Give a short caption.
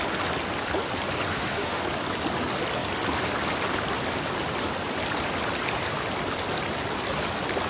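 Shallow river rushing over rocks close by, with a small, wide stepped waterfall pouring behind it: a steady, unbroken rush of water.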